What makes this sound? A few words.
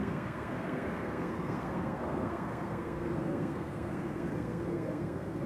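engine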